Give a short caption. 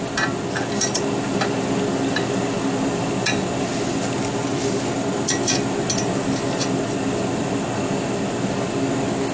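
Light metal clinks, about ten at irregular intervals, as nuts and lock washers are threaded by hand onto the bolts of a steel bracket clamped to a trailer bumper, over a steady machine hum.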